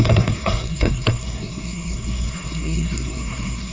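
Steady high-pitched chirring of night insects, typical of crickets, holding several fixed pitches throughout. Two sharp clicks come about a second in.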